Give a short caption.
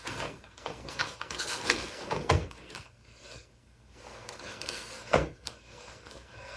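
Karate gi swishing and bare feet stepping and sliding on foam mats as a kata is performed, with a few sharp snaps of the uniform on the strikes.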